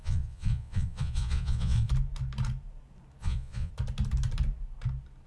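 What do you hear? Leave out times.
Typing on a computer keyboard.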